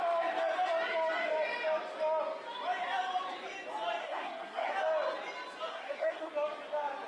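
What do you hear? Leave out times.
Spectators in a hall shouting and cheering, many voices overlapping.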